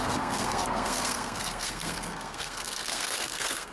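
Aluminum foil crinkling and crackling as it is folded over and pressed shut into a packet by hand.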